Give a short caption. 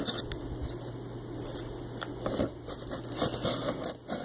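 Cardboard shipping box being opened by hand: irregular tearing, scraping and crackling of the cardboard.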